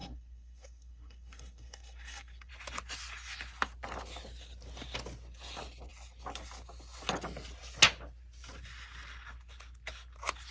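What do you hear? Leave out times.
Sheets of patterned paper and a clear plastic overlay rustling and crinkling as they are handled and leafed through, in several stretches, with a few sharp taps and clicks.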